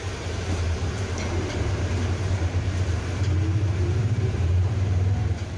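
Mercedes-Benz OM-924 LA four-cylinder inline diesel engine of an OF-1721L BlueTec 5 bus, running with a deep, steady rumble. About three seconds in it grows louder, with a rising note as it picks up revs.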